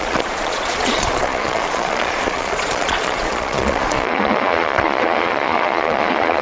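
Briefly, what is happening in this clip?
Fast river current rushing and churning steadily around a paddled canoe, with the occasional splash of a paddle stroke.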